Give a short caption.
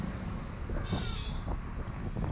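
Car driving slowly, its engine and tyre noise a steady low rumble, with a few brief high squeaks over it.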